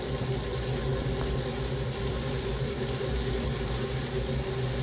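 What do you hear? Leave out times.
Steady drone of road, wind and riding noise picked up by a bicycle-mounted camera on a climb.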